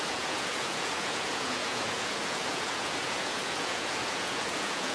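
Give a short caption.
Steady rain falling in a forest, an even, unbroken hiss.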